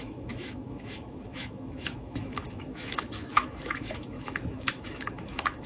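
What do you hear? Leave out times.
A spatula stirring and scraping a thickening flour-and-milk white sauce in a nonstick frying pan: faint wet stirring with scattered soft ticks and pops.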